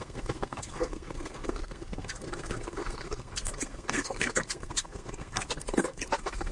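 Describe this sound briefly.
Close-miked eating sounds: wet chewing, lip-smacking and slurping of saucy spicy mushrooms and noodles, a rapid unbroken run of small clicks and smacks.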